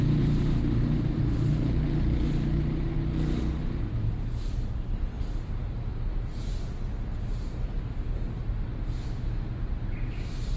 瑞安公園, Rui’an St., Da’an Dist. - Morning in the park
Morning in the park